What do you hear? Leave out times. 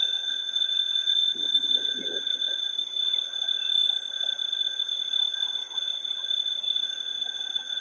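Two cordless stick vacuum cleaners, a Dyson V6 and a Proscenic P8 Max, running together as they are pushed over carpet: a steady, high-pitched electric motor whine.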